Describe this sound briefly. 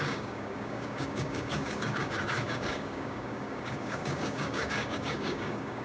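Kitchen knife slicing a tomato on a cutting board: several quick runs of light taps as the blade meets the board.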